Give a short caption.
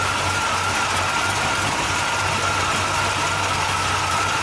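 Chevrolet 327 small-block V8 idling steadily, with a steady high whine over the engine note. The rattle around the fan is traced by the men to a wobbling harmonic balancer.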